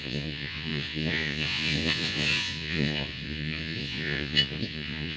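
Bicycle ridden over a bumpy grass track, the frame and parts rattling and knocking irregularly over the uneven ground, with a steady hiss behind and a sharp tick a little before the end.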